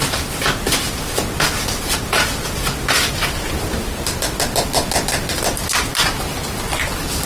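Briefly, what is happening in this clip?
A deck of tarot cards being shuffled by hand: quiet scattered card snaps and flicks.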